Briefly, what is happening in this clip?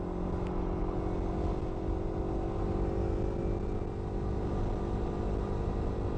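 Yamaha R15's single-cylinder four-stroke engine running steadily under way.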